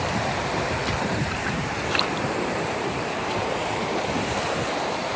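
Small waves washing over a pebble shore in a steady hiss, with some wind on the microphone and a few faint clicks.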